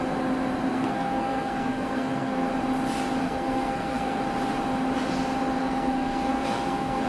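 Steady mechanical hum with a few faint brief swishes.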